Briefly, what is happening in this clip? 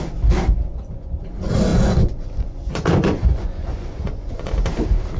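A sealed cardboard trading-card box being handled and opened.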